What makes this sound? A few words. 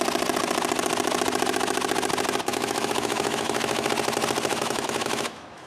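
paintball marker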